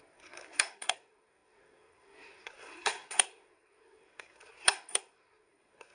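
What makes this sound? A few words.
toy viewer clicker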